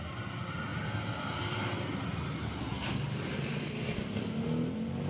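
Trucks and motorcycles passing close by on a road, their engines running in a steady drone whose pitch slowly rises. There is a brief sharp noise about three seconds in.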